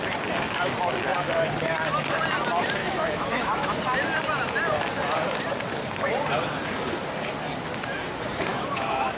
Lexington Ave, New York, NY, USA - Midtown Walk
Walking around Lexington Avenue.